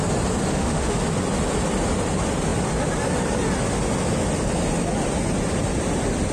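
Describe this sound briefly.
Pykara Falls' white water rushing over broad rock cascades.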